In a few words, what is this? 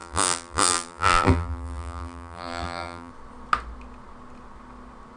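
freeze spray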